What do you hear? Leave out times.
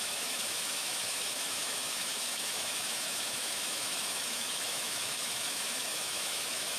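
Mountain stream tumbling over boulders in small cascades: a steady rushing of water, with a thin high-pitched band held above it.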